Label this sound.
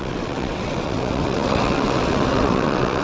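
surf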